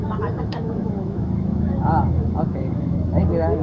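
A woman talking, over a steady low rumble in the background.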